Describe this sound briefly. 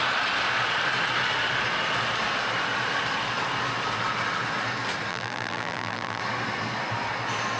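Model diesel trains running on a model railway layout.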